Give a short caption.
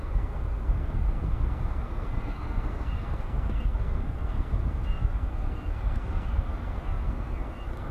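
Heavy tractor-trailer truck's diesel engine running as it hauls a low-loader carrying a railcar, with a steady low rumble.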